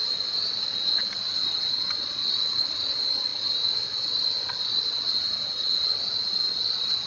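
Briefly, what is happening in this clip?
Steady chorus of insects: several high, continuous trills layered at different pitches, with a few faint ticks.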